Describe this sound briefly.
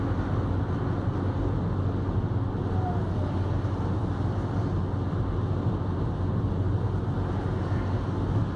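Car cabin noise at motorway speed: a steady low drone from the engine and the tyres on the road.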